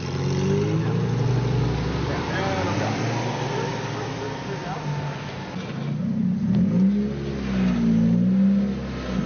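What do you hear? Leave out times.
Lamborghini Gallardo V10 engine revving and pulling away.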